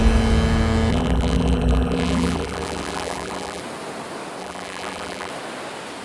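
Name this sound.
music and surf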